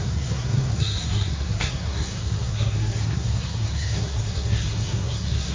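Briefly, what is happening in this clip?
Outdoor ambience.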